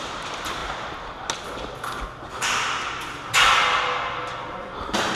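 Airsoft pistol shots: the last sharp crack of a quick string right at the start, then a couple of fainter pops. About two and a half to three and a half seconds in, a louder rushing noise swells and slowly fades.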